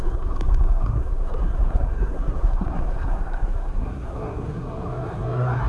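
Off-road vehicle's engine running with a steady low rumble, heard from inside the cab; it eases off a little about four seconds in and builds again near the end.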